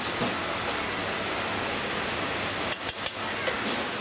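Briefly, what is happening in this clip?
A metal spoon clinking against a stainless steel bowl and serving tray as toppings are scooped, in quick runs of sharp taps.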